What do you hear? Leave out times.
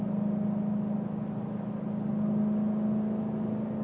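BMW E92 M3's V8, fitted with a Fabspeed resonated X-pipe, Fabspeed high-flow catalytic converters and an Agency Power exhaust, droning steadily at highway cruise, heard inside the closed cabin with tyre and road noise.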